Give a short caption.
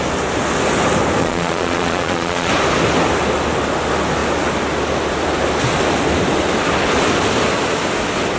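Sea surf breaking and washing up a sandy beach: a continuous rush of noise that swells and eases as the waves come in.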